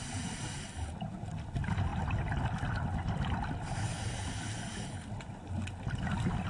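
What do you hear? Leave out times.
Scuba diver breathing on a regulator, heard underwater.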